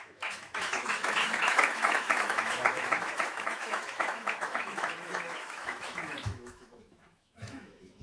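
Audience applauding: dense clapping that starts right away, holds steady, and dies away about six to seven seconds in.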